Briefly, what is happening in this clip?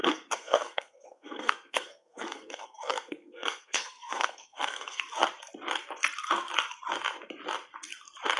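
Ice chunks coated in dry matcha powder being bitten and chewed, a dense, irregular run of crisp crunches.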